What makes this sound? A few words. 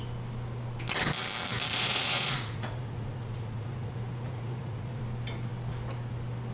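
welder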